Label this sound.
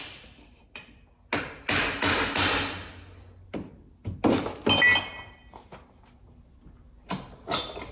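hammer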